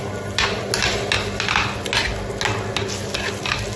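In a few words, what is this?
spoon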